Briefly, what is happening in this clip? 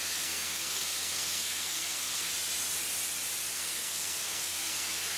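High-pressure dry ice blasting nozzle hissing steadily and loudly as it strips old paint from a ceiling, with a faint low hum underneath.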